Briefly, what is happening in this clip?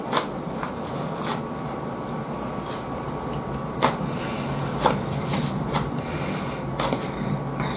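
Close-miked chewing of grilled eel: short, irregular wet mouth clicks and smacks over a steady low background hum.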